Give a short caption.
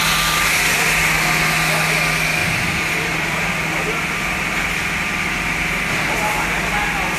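S8 S468JP automatic edge banding machine running: a steady motor hum with an even hiss over it.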